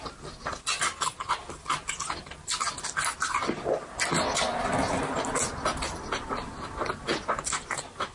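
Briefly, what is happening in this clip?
Close-miked chewing of fried rice and cabbage salad eaten by hand: a steady run of wet mouth clicks and smacks, with some crunch.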